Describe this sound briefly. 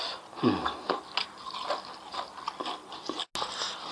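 Close-miked chewing and crunching: a mouthful of crispy fried grasshoppers with rice and raw vegetables being bitten and chewed, with many sharp, irregular crunches.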